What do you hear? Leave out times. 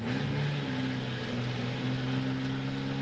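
Ford short-bed pickup's six-cylinder engine held at high, steady revs while the truck strains in deep mud.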